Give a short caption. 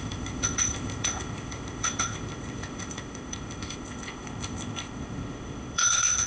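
Kitchen utensils working dough in a bowl.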